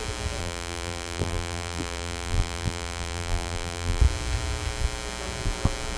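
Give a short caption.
Steady electrical mains hum and buzz in the recording, with a few short low thumps.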